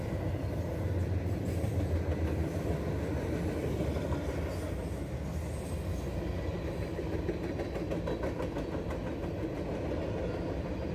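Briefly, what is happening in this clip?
Freight cars of a passing freight train, covered hoppers and tank cars, rolling by at steady speed.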